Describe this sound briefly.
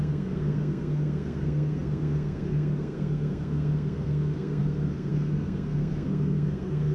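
Steady cabin drone inside a Boeing 787 taxiing with its engines at idle: a constant low hum with a rumble under it.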